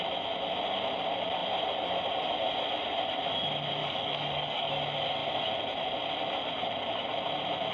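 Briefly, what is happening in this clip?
Norfolk Southern freight cars loaded with steel coils rolling past, a steady, even noise of steel wheels on rail.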